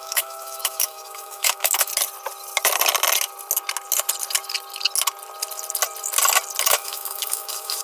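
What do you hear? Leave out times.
Dishes, plates and utensils clinking and knocking against each other and a stainless steel sink as they are scrubbed with a sponge.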